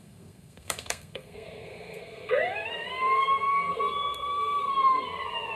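Two sharp clicks, then a siren-like tone that swoops up in pitch, holds for about three seconds, sags slightly and cuts off suddenly.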